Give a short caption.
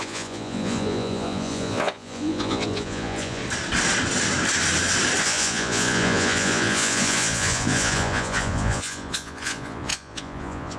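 Supermarket handling sounds.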